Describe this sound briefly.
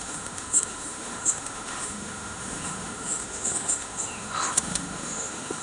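Small tits feeding at winter feeders.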